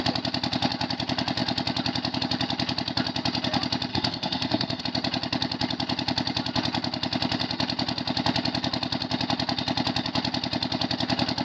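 A 7.5 hp pump-set engine running steadily with a fast, even beat. It drives the water pump that flushes the borehole during hand drilling.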